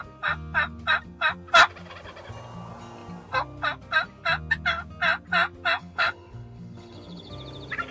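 Turkey yelping in two runs of evenly spaced yelps, about three a second: a short run of about six notes with one very loud note at its end, then a longer run of about ten a second or so later.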